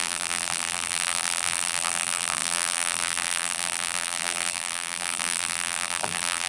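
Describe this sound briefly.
Chopped cabbage sizzling steadily in a frying pan as it is stir-fried. Scattered light taps and scrapes come from the spatula stirring it against the pan.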